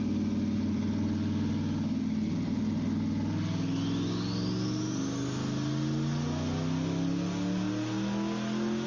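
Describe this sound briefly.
A twin-turbocharged LSX 427 V8 makes a full-throttle pull on a chassis dyno on about 10 psi of wastegate-spring boost.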